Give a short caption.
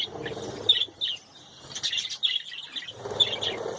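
A flock of budgerigars chattering nonstop: a dense, busy mix of high chirps and warbles from many birds at once.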